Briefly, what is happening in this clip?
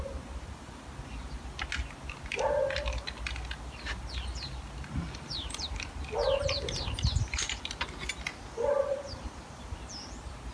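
Scattered small clicks and scrapes of hands pushing a damp-proofing rod into a hole drilled in a brick-and-stone wall.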